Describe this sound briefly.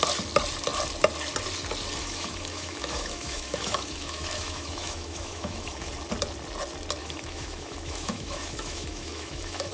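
Tuna sizzling in oil in a non-stick frying pan while a plastic slotted spatula stirs it, scraping and tapping the pan with scattered clicks and a few louder knocks.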